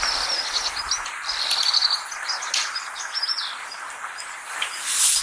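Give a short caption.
Lesser redpoll calling.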